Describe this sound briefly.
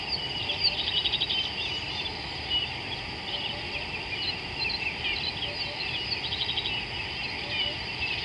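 Many birds calling at once, a busy mix of chirps and whistles.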